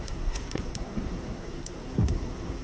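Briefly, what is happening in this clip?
Spinning reel clicking while a hooked fish is played: scattered sharp ticks at an uneven pace.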